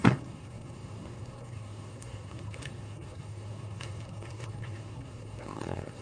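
Small steel locker parts, the spring-loaded retaining pins and springs, being handled and fitted into a differential carrier: two sharp metal clicks at the start, then near silence with a few faint ticks and a brief soft rubbing sound near the end.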